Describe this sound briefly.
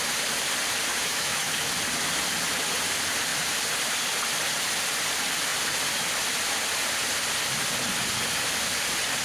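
Small waterfall splashing over a rock ledge into a pool: a steady, unbroken rush of falling water.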